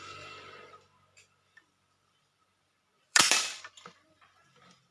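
Home-made bolt-action PVC toy gun firing a single sharp shot about three and a half seconds in, with a short fading tail. Before the shot, a steady hum fades away within the first second.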